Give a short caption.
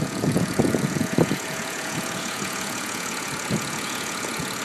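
BMW 325 straight-six engine fitted with an LPG autogas conversion, idling steadily.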